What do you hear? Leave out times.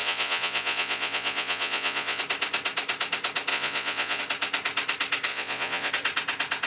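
Thirty-year-old washing machine spinning with a load of stones in its drum.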